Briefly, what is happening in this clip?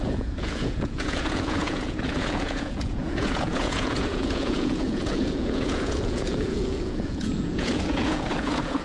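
Heavy wind buffeting on an action camera's microphone as a Santa Cruz Nomad mountain bike runs fast down a rough dirt trail, with tyre rumble and repeated clattering knocks from the bike over rocks and bumps.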